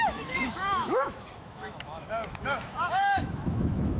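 Dog barking repeatedly: about eight short, high barks spread across a few seconds. Wind buffets the microphone near the end.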